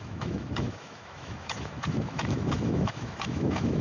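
Metal garden rake chopping repeatedly into loose garden soil, breaking up dirt clods: a steady rhythm of dull thuds with sharp clicks, about three to four strikes a second, growing louder about halfway through.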